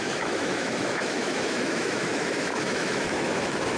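Small mountain stream rushing over rocks in a white-water riffle: a steady wash of water noise, with a few faint clicks scattered through it.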